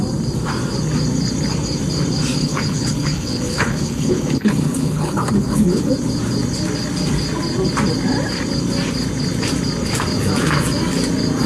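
Crickets chirping at night: a steady high trill pulsing in rapid, even beats over faint low background noise, with one sharp click about four seconds in.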